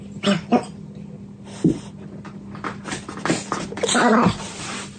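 A glass jug knocked over onto a rug lands with a dull knock about one and a half seconds in, followed a couple of seconds later by a short cry from a pet.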